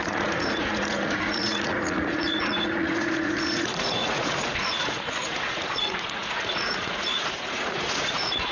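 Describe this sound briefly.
Experimental noise / musique concrète recording.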